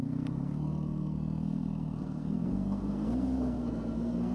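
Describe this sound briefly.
Snowmobile engine running under way at a fairly steady pitch.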